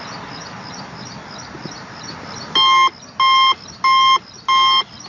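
Xhorse Key Tool Plus key programmer beeping five times, about one and a half beeps a second, starting about two and a half seconds in, after a quiet stretch of steady background hiss. The beeps signal that dealer key generation has succeeded.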